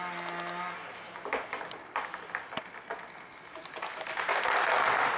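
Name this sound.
falling tree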